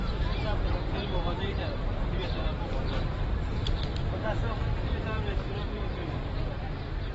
Victoria square, Athen - walking on the square
walking over Victoria square. The place is quite populated, mainly by refugees, who used to have their tents here recently. Passing a corner where food is distributed to people, and kids are sitting around drawing pictures on paper.
(Sony PCM D50, OKM2)
Athina, Greece, 7 April